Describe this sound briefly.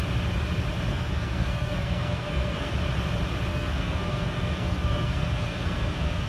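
Interior running noise of a JR 211 series electric commuter train at steady speed: a continuous low rumble of wheels on rail with a faint steady whine over it, heard inside the passenger car while the train runs through a tunnel.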